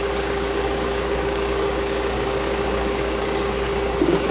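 Machine engine idling steadily with a constant hum, with a few light knocks near the end.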